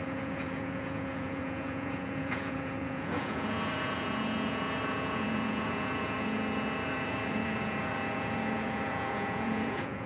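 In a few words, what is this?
band saw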